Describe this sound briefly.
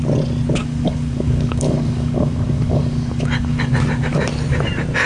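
Domestic cat purring steadily and close, in even pulses.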